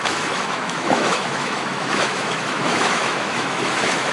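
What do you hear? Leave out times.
Kayak paddle blades dipping and splashing, with water swishing along the hull as the kayak is paddled up close.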